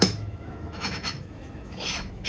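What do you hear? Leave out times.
A purple-clay Yixing teapot and its lid handled in gloved hands.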